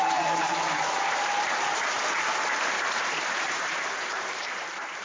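A large audience applauding, the clapping fading out near the end.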